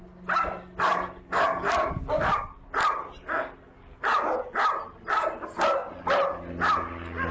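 German Shepherd dog barking over and over, about two to three barks a second, with a short pause a little before the middle.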